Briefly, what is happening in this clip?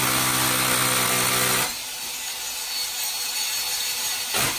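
Cordless hammer drill boring into a brick wall. It gives two short bursts.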